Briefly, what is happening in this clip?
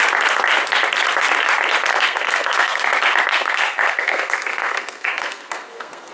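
Audience applauding.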